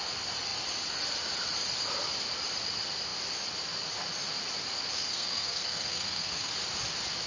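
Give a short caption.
Chorus of field insects.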